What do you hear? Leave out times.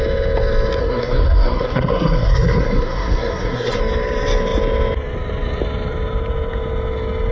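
WPL C24 1/16-scale RC crawler's small brushed electric motor and gearbox whining as the truck crawls over sand and rock, a steady high hum whose pitch wavers slightly with throttle. A low rumbling noise sits underneath.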